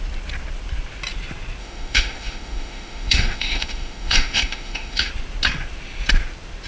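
Spade digging into lawn soil: a series of sharp scraping strikes as the blade is driven into the earth, about one a second from about one and a half seconds in, seven in all.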